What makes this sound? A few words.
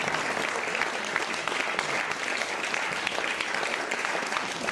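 audience applause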